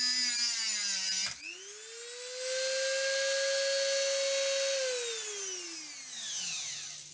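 Handheld 130 W rotary tool cutting into an aluminium housing with a cutting disc: a loud high grinding hiss over the motor's whine, which cuts off abruptly about one and a half seconds in as the disc breaks. The tool then spins up again with no load, runs steadily at a higher pitch, and winds down after being switched off.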